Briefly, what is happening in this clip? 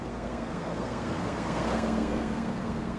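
Street traffic.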